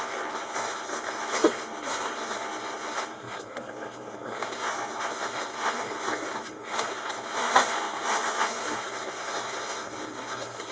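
Rolled-up delta kite sail rustling and crinkling as it is handled and fastened by hand, with a sharp tick about one and a half seconds in.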